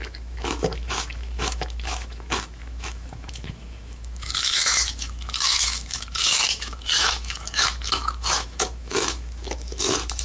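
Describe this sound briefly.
Close-miked crisp crunching bites and chewing of a raw celery stick.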